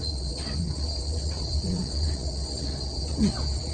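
Insect chorus: a steady, high-pitched trill that runs unbroken, over a faint low rumble.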